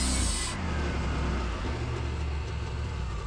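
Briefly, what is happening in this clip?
Wood-Mizer band sawmill.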